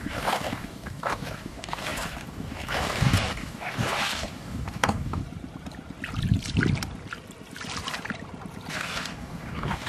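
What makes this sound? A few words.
water splashing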